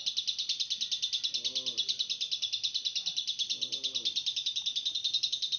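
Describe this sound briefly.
Fischer's lovebird singing its 'ngekek', a long unbroken, very fast chattering trill that runs on without pause.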